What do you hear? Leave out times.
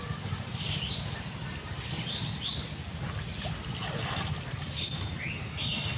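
Birds calling in short chirps and quick upward and downward glides, in a few clusters, over a steady low rumble.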